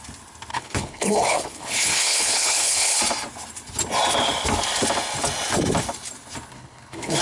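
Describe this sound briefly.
Water running from a disconnected faucet line through a small tube into a plastic jar under a kitchen sink.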